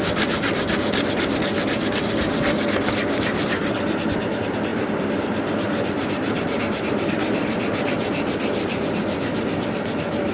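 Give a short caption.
A crayon scribbles rapidly back and forth on paper, shading a large area with a continuous scratchy rubbing. A steady low hum runs underneath.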